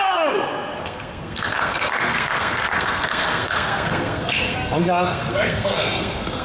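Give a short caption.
Fencers' feet thudding and stamping on a metal piste in a large hall, over background voices.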